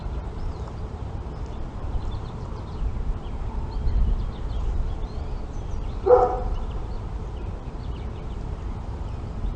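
Birds chirping faintly and intermittently over a low steady rumble, with one short voiced sound about six seconds in.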